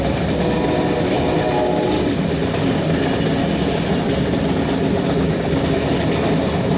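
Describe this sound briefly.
Sleeper train running, heard from inside the carriage: a steady, even running noise of the carriage on the track with a faint steady hum.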